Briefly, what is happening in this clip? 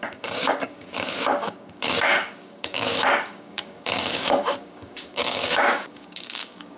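Kitchen knife chopping scallions and onion on a wooden cutting board.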